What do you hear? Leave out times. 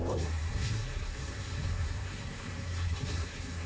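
Tap water running steadily at a salon backwash sink as a customer's hair is rinsed.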